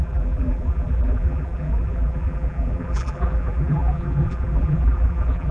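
Aero Spacelines Super Guppy's turboprop engines giving a steady low rumble as the big cargo plane rolls along the runway, with a couple of faint ticks about halfway through.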